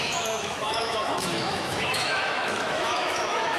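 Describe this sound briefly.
Futsal game in a large indoor sports hall: players and spectators shouting over each other while the ball is kicked and bounces on the wooden court, with many short sharp sounds throughout.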